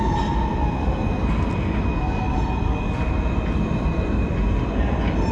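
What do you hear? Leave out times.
New York City R160-series subway train rumbling away along a curved track, with steady high-pitched squealing from the wheels on the curve.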